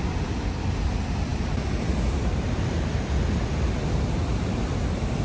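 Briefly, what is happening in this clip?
Horseshoe Falls at Niagara: the water plunging over the brink makes a loud, steady rush, heaviest in the low range.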